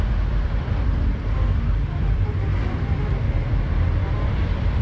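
Steady low rumble of motor-vehicle noise.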